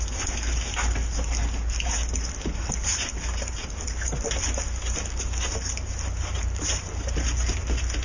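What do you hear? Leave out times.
Four-week-old blue-nose pit bull puppies moving about a wooden pen, their paws and claws pattering and scratching on the floor in many small, irregular clicks.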